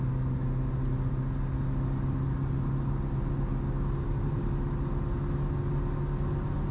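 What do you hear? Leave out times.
1997 Honda Civic's 1.4-litre four-cylinder petrol engine heard from inside the cabin.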